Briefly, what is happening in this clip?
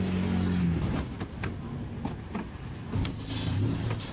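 Street traffic.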